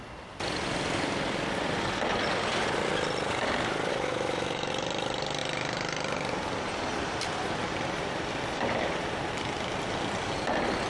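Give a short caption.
Motorbike and car engines running as traffic rolls off a river car ferry, with knocks as wheels cross the steel ramp.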